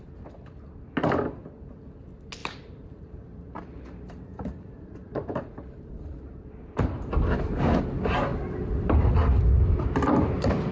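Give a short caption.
Kitchen handling noise during meat preparation. A few separate knocks.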